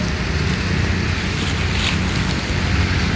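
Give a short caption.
Steady low wind rumble on the microphone, with a few brief crackles of dry leaves as two macaques wrestle on the leaf litter.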